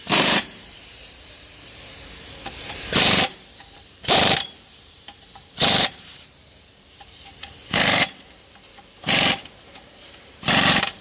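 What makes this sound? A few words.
impact wrench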